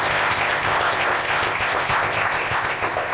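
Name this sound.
applause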